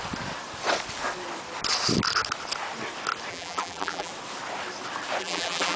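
Deerhound puppies scampering and tussling on grass: scattered scuffles, soft thumps and clicks, with a longer stretch of rustling a little past the middle.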